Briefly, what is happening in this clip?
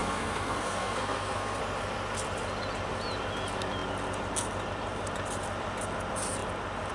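Great Western Railway Intercity Express Trains running on their underfloor diesel engines.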